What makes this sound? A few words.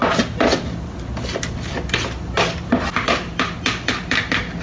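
spatula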